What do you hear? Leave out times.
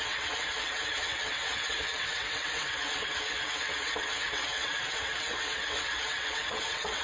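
Electric hand mixer running steadily at one speed, its beaters whisking cream cheese and double cream in a glass bowl, with a few light clicks along the way.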